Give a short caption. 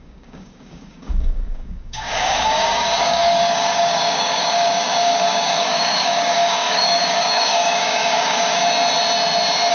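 Electric air pump blowing air into an inflatable.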